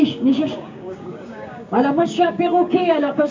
Pl. du Maréchal Foch, Saint-Omer, France - Marché de St-Omer
St-Omer
Ambiance du marché
La vendeuse de parfums (et ses nombreux cadeaux...)